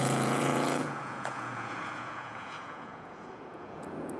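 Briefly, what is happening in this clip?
1966 Chevrolet C10 with a swapped-in 5.3 L Vortec LS V8 breathing through a Magnaflow exhaust, accelerating past with a rising note.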